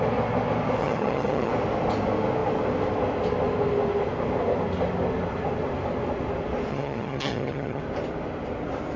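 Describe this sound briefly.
JR 185 series electric train running, heard from the vestibule of its motor car MoHa 184.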